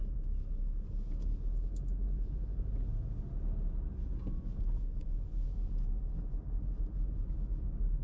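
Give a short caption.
Car on the road: a steady low rumble of engine and tyres.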